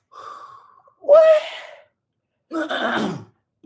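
A woman laughing and gasping in three short bursts: a breathy gasp, a pitched cry about a second in, then a rough, noisy burst of laughter near the end.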